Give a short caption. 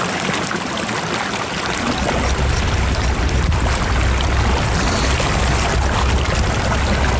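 Log campfire burning.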